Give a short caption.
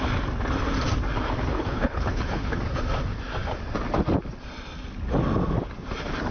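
Wind buffeting the action-camera microphone while a mountain bike rolls fast over a dirt trail, with a steady rumble from the tyres on the ground and frequent knocks and rattles from the bike over bumps.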